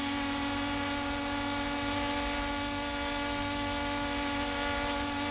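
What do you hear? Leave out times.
Onboard sound of a radio-controlled model aircraft's motor and propellers.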